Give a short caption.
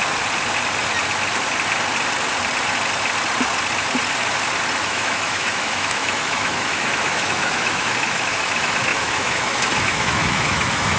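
Steady outdoor hiss.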